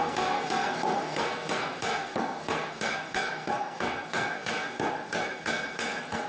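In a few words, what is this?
power hammer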